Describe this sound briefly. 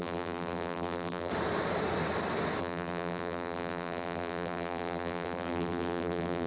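Steady engine and rushing air noise of a small plane, heard from inside its cabin on final approach and landing.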